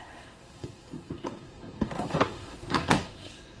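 White plastic water tank of a Hitachi air purifier being handled and slid into its slot in the base of the machine, giving a series of plastic knocks and clunks, the loudest about three seconds in.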